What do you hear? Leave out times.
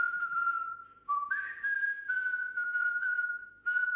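A whistled tune in four short phrases of held notes, each stepping up and down between a few pitches.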